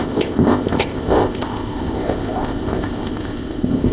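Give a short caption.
Close-miked biting and chewing of a cream-filled choux pastry ring.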